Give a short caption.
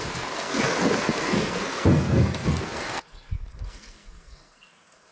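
Canoe running a shallow rocky riffle.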